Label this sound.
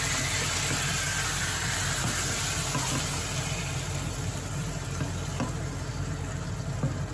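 frying pan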